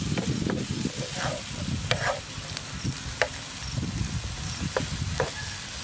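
A spatula stirring and scraping bean sprouts and pork around a frying pan on a portable gas stove, in uneven strokes, with the food sizzling underneath.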